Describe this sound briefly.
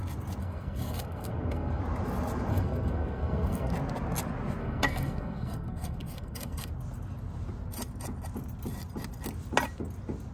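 Kitchen shears snipping and a cleaver scraping scales off a bluegill on a wooden stump, with scattered sharp clicks and taps.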